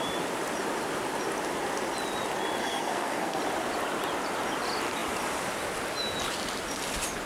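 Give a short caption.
Steady rush of a river running over a stony bed, with a few faint, short high bird chirps now and then.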